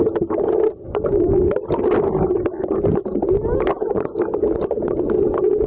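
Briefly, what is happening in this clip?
Underwater sound picked up by a submerged camera: a steady muffled hum with many small clicks and crackles of water and bubbles.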